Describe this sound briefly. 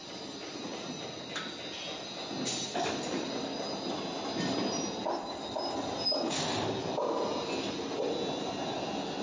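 Electric rebar bending machine running while a bundle of steel TMT bars is bent: a steady mechanical whir with brief high metal squeals and several sharp clanks of steel bars.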